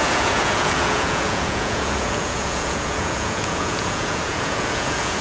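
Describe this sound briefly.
Paper wrapper and bag crinkling and rustling as a toasted sandwich is handled and bagged, with scattered clicks and knocks from the griddle counter.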